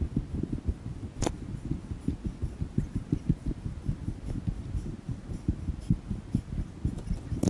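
Footsteps on a loose, rocky dirt trail: a quick, irregular run of low crunches and thuds as a hiker climbs. There is a sharp click about one and a half seconds in, and a louder, brief noise near the end.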